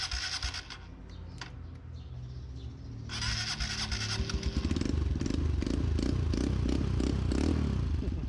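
Honda motorcycle starter cranking briefly, then cranking again about three seconds in, until the engine catches at about five seconds and keeps running. The kill switch, which had been stopping it from starting, is now set to run.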